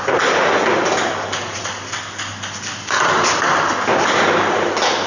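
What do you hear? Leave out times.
Table tennis ball repeatedly served with a paddle.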